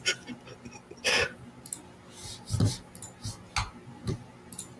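Scattered computer mouse clicks, with a short breathy laugh about a second in.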